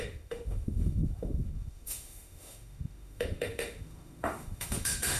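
A metal spoon scraping and knocking inside a metal cup, some knocks leaving the cup ringing briefly, as passion-fruit pulp is spooned out into a blender jar. The clicks come in irregular clusters, busiest near the end.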